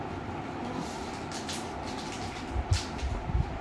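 Steady low background rumble with cloth rustling as a satin garment is pulled down a patient's back, and a few soft thumps and a click in the second half.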